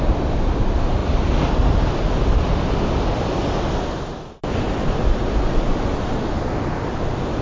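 Ocean surf breaking and washing over a rocky shoreline, a steady rush with wind rumbling on the microphone. The sound cuts out for an instant about halfway through, then resumes.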